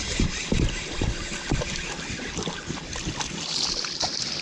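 Wind rumbling on the microphone, with scattered knocks and thumps from handling a spinning rod and reel while a small fish is brought in. A faint steady insect chirping comes in near the end.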